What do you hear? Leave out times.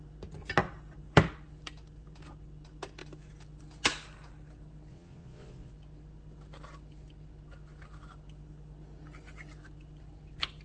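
A handheld manual can opener working a tuna can open.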